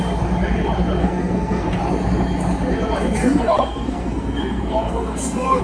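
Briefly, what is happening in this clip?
Fire apparatus engines running steadily at a working structure fire, a continuous low rumble while their pumps supply water to the hose lines.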